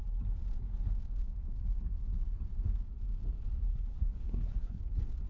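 Steady low rumble of a car's tyres and engine heard from inside the cabin while it drives over a rough gravel road surface broken up by heavy rain.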